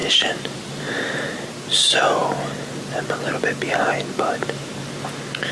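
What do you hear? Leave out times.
A person whispering softly, in short phrases with crisp hissing 's' sounds, over a faint steady low hum.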